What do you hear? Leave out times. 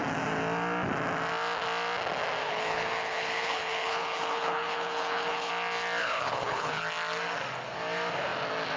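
5.7-litre LS1 V8 in a VP Commodore held at high revs through a burnout, the rear tyres spinning and squealing on the pad.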